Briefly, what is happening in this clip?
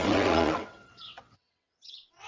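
African elephant trumpeting.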